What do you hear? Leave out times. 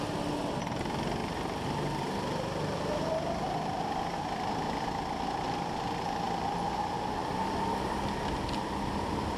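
Onboard sound of a racing go-kart at speed: a steady rushing, rattling noise under a motor whine that rises and falls in pitch as the kart accelerates and slows through the corners.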